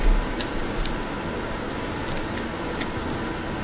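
Trading cards being handled on a table: faint handling noise with a few scattered light clicks, about six in all.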